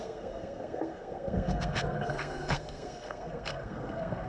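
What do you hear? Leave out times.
Underwater ambience heard through a dive camera: a steady muffled rush of water with scuba divers' exhaled bubbles.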